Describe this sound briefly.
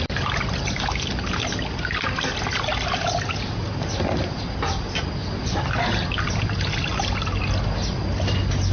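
Water sloshing and splashing in a stainless-steel bowl as small fish are dropped in and rubbed clean by hand, with a few sharp knocks later on.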